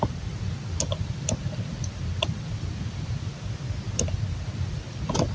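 A few faint, scattered computer mouse clicks against low steady room noise, as the timeline's keyframes are selected on screen.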